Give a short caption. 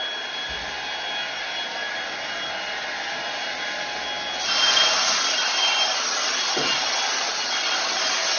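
Makita DSL801Z cordless drywall sander's motor spinning up and running with a steady whine.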